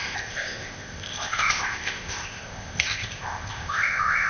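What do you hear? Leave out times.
Floodwater dripping and trickling faintly, with scattered small drips over a low steady hum.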